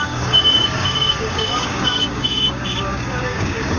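A vehicle horn tooting in short repeated blasts, about two a second, over idling engines and crowd voices.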